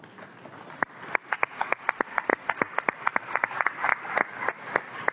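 Sparse audience applause: a few people clapping, single sharp claps at about four a second, starting about half a second in and stopping just before the end.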